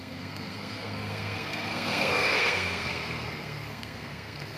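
A motor vehicle passing by, growing louder to a peak about halfway through and then fading.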